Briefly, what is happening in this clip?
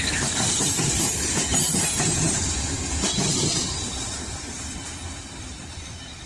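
A train rolling past with a steady clatter of wheels over the rails. The noise holds loud for most of the stretch.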